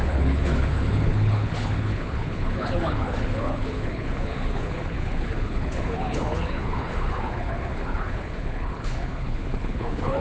Pingtung Station, Taiwan - Walking in the station
From the station platform, Through the underground passage, Went outside the station